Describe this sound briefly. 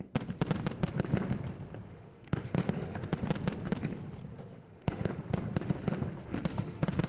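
Senatore Fireworks aerial shells bursting in rapid volleys, a dense run of bangs and crackle in several waves.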